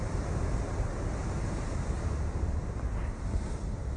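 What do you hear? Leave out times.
Ocean surge rushing and churning as white water in a sea cave below, under heavy wind rumble on the microphone.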